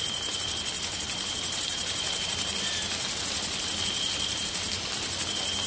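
Grasshoppers chirping in a fast, even, high-pitched pulsing buzz that breaks off briefly about four and a half seconds in, with a fainter, lower steady trill coming and going behind it.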